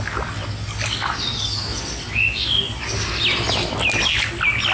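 Birds chirping in short calls, few at first and coming more often in the second half, over a faint steady low hum.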